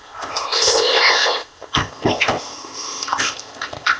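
Mouth sounds of eating hot braised beef: a breathy puff of air over the too-hot mouthful, then wet chewing with small clicks and smacks.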